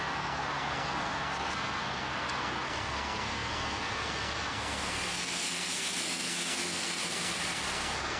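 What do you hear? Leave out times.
Road traffic noise: a steady rush of passing cars.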